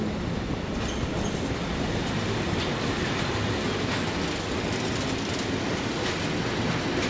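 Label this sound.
freight train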